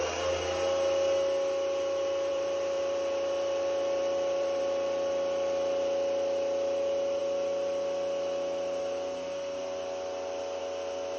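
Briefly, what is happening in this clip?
Pump of a handpan hydroforming rig starting up and running, pressurising water to form the steel shell: its whine rises quickly in pitch just after it starts.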